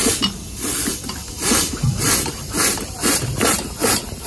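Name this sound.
bicycle pump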